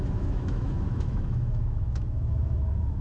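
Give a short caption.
BMW Alpina B7's twin-turbo V8 run hard around a racetrack: pitch climbs again and again through upshifts.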